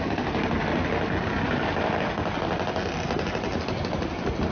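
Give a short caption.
Fireworks going off in a long, dense run of rapid crackling and popping over a rumble.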